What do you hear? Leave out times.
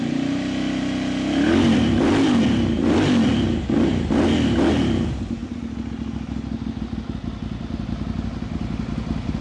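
Ducati Monster 795's two-cylinder L-twin engine, breathing through a LeoVince slip-on exhaust, idling and revved in a series of throttle blips.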